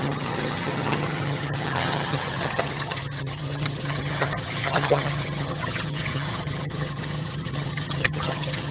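Steady low hum of a boat motor running, with a few sharp splashes from a hooked fish thrashing at the water's surface, the loudest about four and a half seconds in.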